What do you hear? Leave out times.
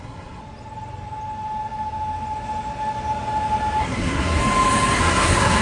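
A freight train of tank wagons approaches and passes close by. First comes a steady high whine that grows louder.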